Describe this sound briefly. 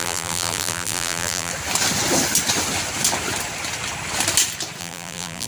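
Leaves and plant stems rustling and snapping as someone pushes on foot through dense, wet undergrowth, with several sharp cracks.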